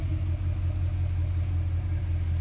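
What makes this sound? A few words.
car engine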